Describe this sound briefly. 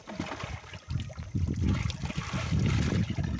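Water poured from a steel pot over a dog standing in a plastic tub, trickling and dripping into the tub.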